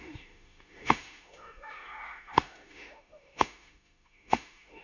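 Four sharp strikes of a long-handled mattock chopping into the trunk of a small tree, about a second apart.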